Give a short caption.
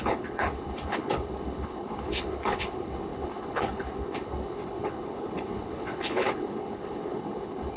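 Metal serving spoon clicking and tapping against a metal baking tray while scooping and spreading minced-meat filling into eggplant halves: scattered sharp clicks.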